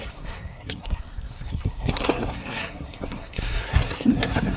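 Water slapping and gurgling against the fibreglass hull of a fishing boat sitting on calm sea.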